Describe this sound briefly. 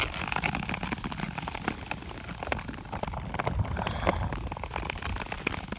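Nordic touring skate blades scraping and gliding over thin, clear natural lake ice.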